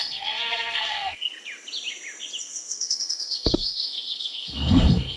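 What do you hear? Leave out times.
Two quavering sheep bleats.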